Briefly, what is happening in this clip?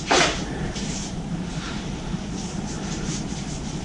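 Paintbrush strokes brushing stain-blocking primer onto drywall, with scattered clicks and knocks from the brush and paint can, over a steady low hum.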